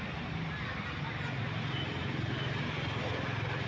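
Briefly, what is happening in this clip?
Steady road traffic noise that swells gradually.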